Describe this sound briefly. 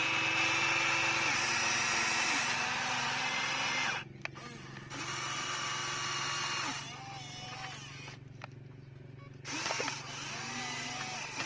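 Electric motors of a Huina RC toy excavator whining as the arm, bucket and turntable move, each motor sound sliding up in pitch as it starts and down as it stops.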